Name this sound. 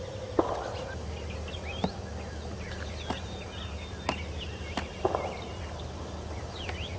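turkey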